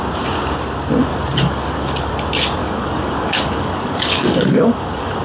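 Adhesive tape being pulled from the roll and torn, in a series of short crisp rips, with light handling knocks as a foam pommel cone is taped onto a boffer core.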